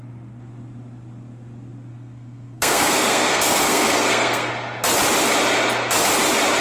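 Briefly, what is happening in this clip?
Handgun shots in an indoor range: three shots.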